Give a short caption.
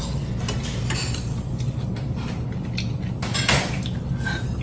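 Metal chopsticks and a spoon clinking and scraping against a stainless steel bowl of barley rice and vegetables, in scattered irregular clinks over a steady low hum.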